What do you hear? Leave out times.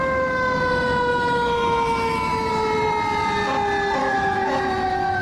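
A fire engine's mechanical Q-type siren winds up and coasts down in long slow falls of pitch.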